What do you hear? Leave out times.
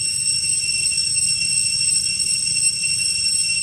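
Steady, unbroken high-pitched drone of a cicada chorus, one shrill tone with overtones, over a low rumble.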